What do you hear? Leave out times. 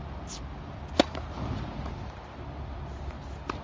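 Tennis racket strikes on the ball.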